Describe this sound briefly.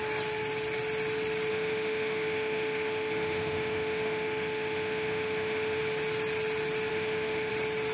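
Shop vac running steadily and kind of loud, a constant hiss of rushing air with a steady motor whine that holds one pitch throughout. Its suction is driving a LEGO one-cylinder oscillating vacuum engine.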